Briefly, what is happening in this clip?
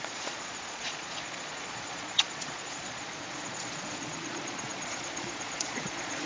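A horse cantering on turf.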